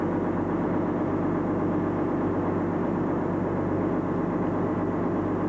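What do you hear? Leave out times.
Engines of a Fountain 38 sportfishing boat running steadily, an even hum that holds one pitch throughout.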